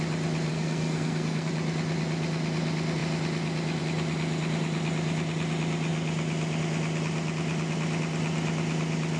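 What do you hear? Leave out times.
Band sawmill running steadily as its blade saws through a trembesi (rain tree) log, over the constant low drone of the machine's power unit.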